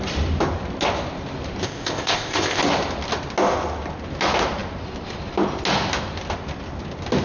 Plazuela de Rosanes, Sueca, Valencia, Spain - Rain dripping on plastic
Water drops falling onto plastic after rain, in the interior courtyard of an apartment block.
Recorded on a Zoom H2n XY mics.